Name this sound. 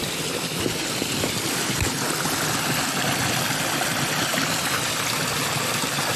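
stream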